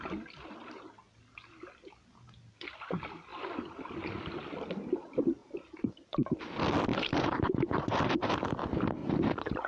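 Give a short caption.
Underwater sound of a person swimming in a pool: bubbling and rushing water in bursts, with many small clicks.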